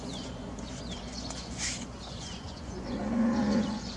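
A cow mooing once near the end, a single steady call lasting under a second.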